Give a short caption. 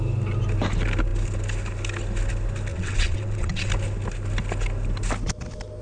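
Gear bags being pushed and dragged through a steel transfer trunk between hyperbaric chambers, with repeated scrapes and knocks, over a loud, steady low machinery hum.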